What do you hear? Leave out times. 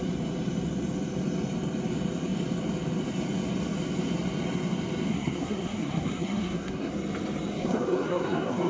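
Burner of a small metal-melting furnace running steadily with a loud rushing noise while it heats a crucible of brass to melting.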